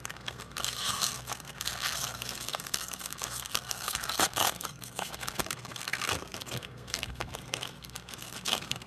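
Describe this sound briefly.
Plastic wrappers of Panini Prizm basketball card packs crinkling as they are handled and pulled open, in two long spells of rustling with quieter handling between.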